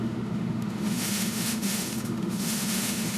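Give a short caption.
Food sizzling in a frying pan.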